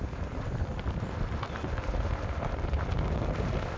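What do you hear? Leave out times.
Wind and rain.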